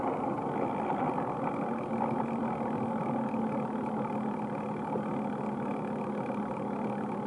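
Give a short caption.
Riding noise picked up by a bicycle-mounted camera: a steady hum of rolling tyres and wind.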